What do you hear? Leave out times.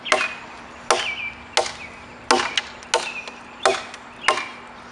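Two large knife blades, one in each hand, chopping into a dead tree trunk.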